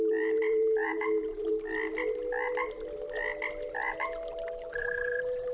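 A frog croaking in a run of about six short, evenly spaced croaks, then a brief buzzy trill near the end, over steady low droning tones.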